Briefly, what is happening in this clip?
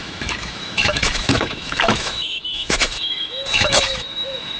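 Wooden planks knocking and clattering against one another as they are lifted and shifted on a pile: about a dozen sharp knocks at irregular intervals.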